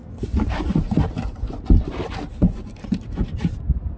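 Cardboard rubbing and scraping as a hand grips and shifts a taped packet box inside a larger cardboard carton, with a quick run of short knocks and thumps throughout.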